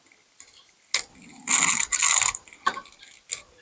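Soldering iron tip working a solder joint on a circuit board: a faint crackly noise lasting under a second about halfway through, with a few light clicks before and after.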